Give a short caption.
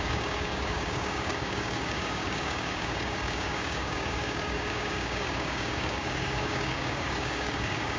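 Fire engine's diesel engine idling steadily, a constant drone.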